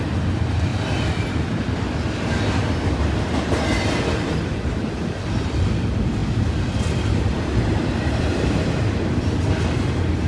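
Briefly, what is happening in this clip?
CN double-stack intermodal freight train's container cars rolling past.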